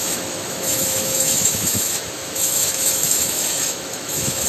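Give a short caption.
Stick (arc) welding.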